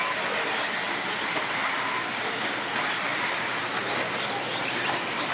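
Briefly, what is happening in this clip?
A pack of modified-class electric 4WD RC buggies racing, their motors and drivetrains giving a steady whine.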